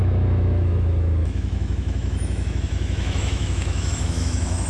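ATV engine running with a steady low hum that drops off and turns rougher about a second in. A van then passes close by on the dirt trail, adding its engine and the rush of tyres on dirt.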